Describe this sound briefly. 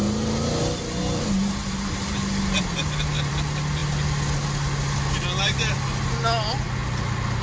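Dodge Challenger SRT Hellcat Redeye's supercharged 6.2-litre V8 heard from inside the cabin while driving: the engine note dips.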